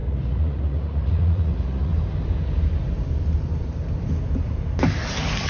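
Low road rumble inside a moving car. About four and a half seconds in it changes suddenly to a loud, steady rush of wind and road noise blowing across the microphone.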